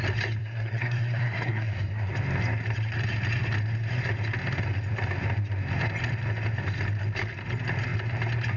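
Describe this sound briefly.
Off-road race vehicle driven across rough desert terrain, heard from inside the caged cab: a steady, low engine note under constant rattling and knocking from the chassis and the rough ground.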